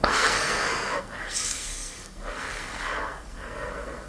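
A woman breathing out hard through pursed lips close to the microphone, about four heavy airy breaths in a row, the first the loudest.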